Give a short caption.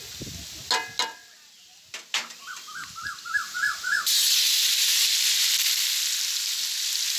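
A metal ladle scrapes and clacks against a large wok as garlic and dried chilies fry in a little oil.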